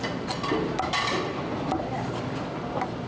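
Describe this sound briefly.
A large kitchen knife knocking on a wooden cutting board as boiled pork liver and offal are chopped: about five sharp, unevenly spaced knocks over a steady noisy background.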